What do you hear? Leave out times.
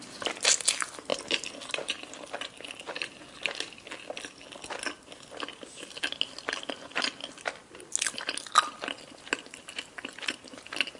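A person chewing food close to the microphone, with many quick, irregular mouth clicks.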